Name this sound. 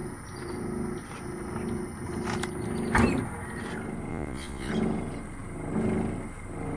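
outboard motor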